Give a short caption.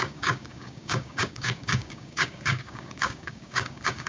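Knife thinly slicing green chillies on a plastic cutting board.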